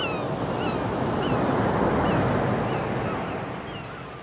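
Sea surf washing on a shore, swelling and then fading out toward the end, with a short bird call repeating about every half second to second.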